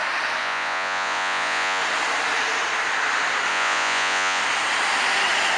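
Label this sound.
highway traffic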